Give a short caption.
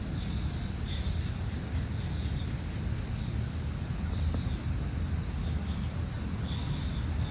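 Crickets and other insects calling: a steady high-pitched trill with scattered short chirps, over a low steady rumble.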